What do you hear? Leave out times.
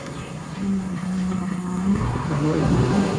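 Heavy diesel engines of a JCB 3DX backhoe loader and a tipper truck running, with a few sharp knocks in the first part.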